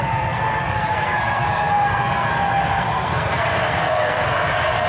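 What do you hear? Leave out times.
Jet engines of a Ryanair Boeing 737-800 on final approach, just before touchdown: a steady rumble with a faint whine that slowly falls in pitch. Birds chirp faintly in the background.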